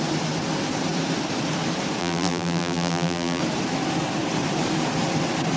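Steady machinery hum and hiss with a faint low drone, and one light click about two seconds in.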